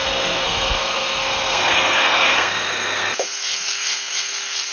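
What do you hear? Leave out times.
Corded handheld stick vacuum cleaner running, its floor nozzle rubbing across a foam floor mat.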